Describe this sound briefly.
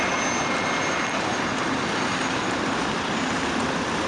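Steady street traffic noise from cars driving past.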